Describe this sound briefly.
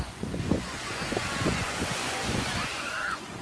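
Small sea waves washing onto a sandy shore, with splashing in the shallows and wind rumbling on the microphone.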